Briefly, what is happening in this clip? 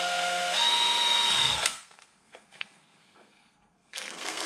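DeWalt cordless drill driving screws through a plastic electrical box into a wooden stud. There are two long runs of the motor, its whine stepping up in pitch as the trigger is squeezed.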